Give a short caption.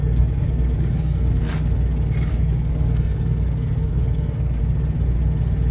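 Steel snow chains clinking and rattling now and then as they are fitted by hand onto a truck's inner dual tire, over a truck engine idling steadily.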